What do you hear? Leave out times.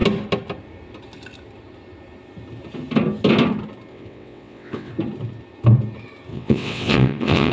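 Tomatoes and green chillies being picked out of a fridge's plastic vegetable drawer and set into a bowl: irregular knocks, thuds and rustling of handling, in several bunches.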